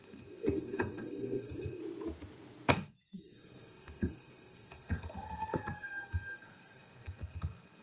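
Scattered keystrokes on a computer keyboard while code is being edited, with one sharper click about two and a half seconds in.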